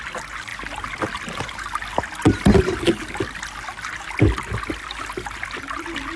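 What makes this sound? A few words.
water splash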